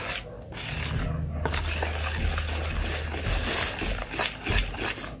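Metal wire whisk beating cake batter in a plastic basin, the wires rubbing and scraping against the bowl in quick, irregular repeated strokes.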